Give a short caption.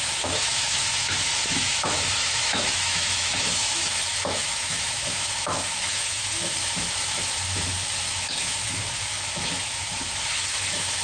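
Chopped vegetables and chicken sizzling in a steel wok while a wooden spatula stirs and scrapes them, with a steady hiss of frying and scattered sharp taps of the spatula against the pan.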